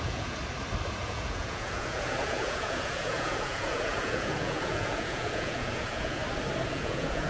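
Steady rumble and rushing noise of a moving vehicle, with no distinct events.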